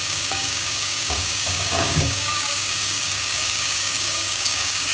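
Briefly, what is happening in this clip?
Beef slices and prawns sizzling in oil in a stainless steel pot while being stir-fried with wooden chopsticks, which click against the metal.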